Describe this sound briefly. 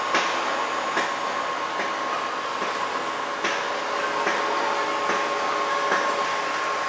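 Large heavy-duty lathe running as it turns a steel workpiece: a steady machine whine over a broad mechanical noise, with scattered sharp ticks.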